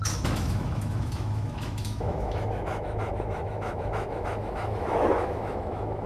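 A dog panting, over a low steady drone, with a quick rattle of clicks at the very start.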